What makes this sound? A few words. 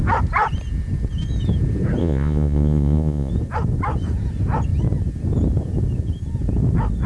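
dog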